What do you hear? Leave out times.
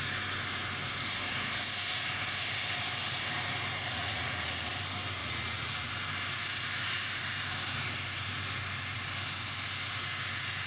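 Gulfstream business jet's two rear-mounted turbofan engines running at taxi power: a steady whine with thin high tones over an even rushing hiss.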